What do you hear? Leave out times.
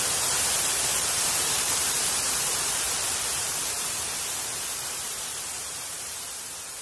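Loud, steady static hiss like white noise.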